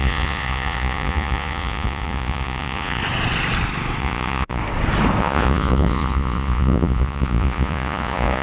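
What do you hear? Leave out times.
CAT 140G motor grader's six-cylinder diesel engine running steadily as it works the road shoulder, mixed with passing road traffic and wind buffeting the microphone.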